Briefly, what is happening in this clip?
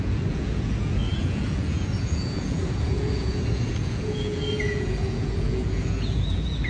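Outdoor ambience.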